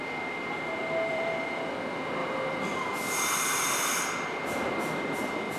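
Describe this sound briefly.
R32 subway train at the platform.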